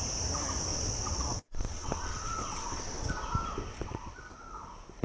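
Forest ambience dominated by a steady high-pitched insect drone, with a bird giving a series of short calls in the second half. The sound cuts out and restarts abruptly about one and a half seconds in, and there are a few faint clicks near the end.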